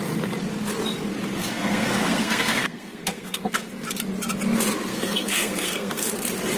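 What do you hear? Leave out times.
Raw peanuts and small seeds rattling and clinking against a stainless steel plate and a wire spider skimmer as they are stirred and sifted by hand, with scattered sharp clicks throughout.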